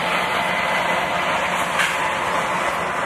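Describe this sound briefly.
HO scale model trains running on the layout.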